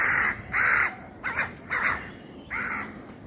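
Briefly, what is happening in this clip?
House crows cawing: short, harsh calls over and over at irregular gaps, some in quick pairs, a few much louder than the rest.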